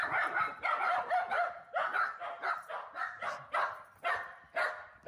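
Shetland sheepdog barking excitedly, rapid barks packed close together at first, then spacing out to about two or three barks a second.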